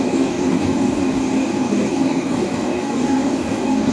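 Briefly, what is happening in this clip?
Steady frying noise from a large steel wok of fried flat rice noodles over its burner.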